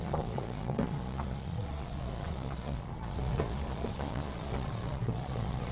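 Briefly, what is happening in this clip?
Screwdriver working the terminal screws of a three-phase electricity meter, securing the final phase cable.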